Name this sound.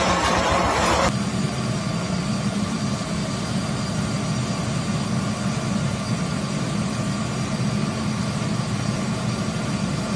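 machinery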